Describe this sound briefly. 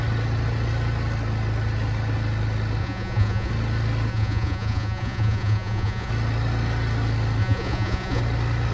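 Quad (ATV) engine running at a steady pitch as the machine is ridden along a dirt trail, a continuous drone with no revving.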